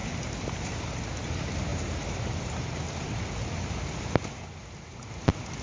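Steady hiss of a heavy rain shower falling on parked cars and pavement. Two sharp taps about a second apart stand out near the end.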